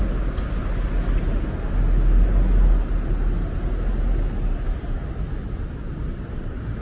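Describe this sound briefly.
Night-time city street ambience.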